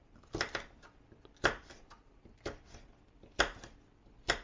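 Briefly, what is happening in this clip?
Kitchen knife roughly chopping red chillies on a wooden chopping board.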